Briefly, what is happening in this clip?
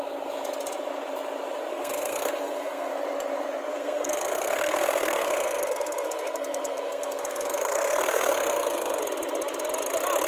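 Diesel engines of a Mahindra tractor and a JCB 3DX backhoe loader running.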